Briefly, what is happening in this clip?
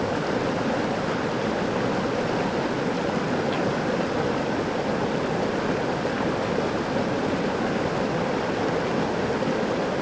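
Fast creek water rushing steadily over rocks and rapids.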